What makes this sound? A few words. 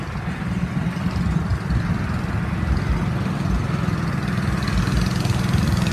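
mini bike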